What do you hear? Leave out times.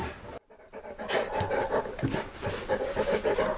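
Saint Bernard panting while eating off a plate, with wet chewing and licking clicks.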